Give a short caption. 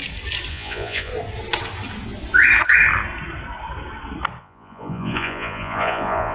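Sheets of paper burning in a copper brazier, the fire crackling in scattered sharp clicks.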